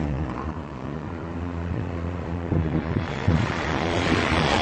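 Road and wind noise from a moving car, heard through the cabin and growing gradually louder, with a few low buffets of wind on the microphone about halfway through.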